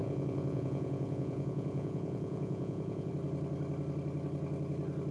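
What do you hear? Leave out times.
2021 Ford Mustang GT's 5.0-litre V8, heard at the quad exhaust tips just after start-up.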